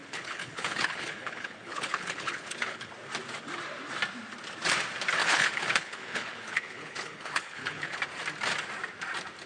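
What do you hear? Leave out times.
STIGA table hockey game in play: a dense, irregular clatter of clicks and knocks from the control rods and plastic players.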